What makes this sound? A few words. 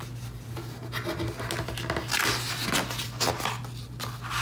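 book pages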